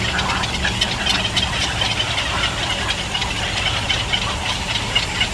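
A steady low rumble under rapid, high-pitched chirping of small birds, several peeps a second.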